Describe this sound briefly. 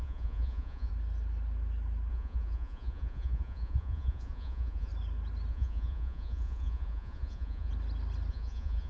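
Many small birds chirping faintly in short, scattered calls over a loud, steady low rumble that slowly eases off.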